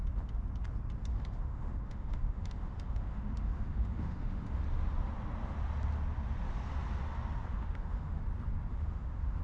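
A car passing by on a nearby road, swelling about six seconds in and fading again, over a steady low rumble.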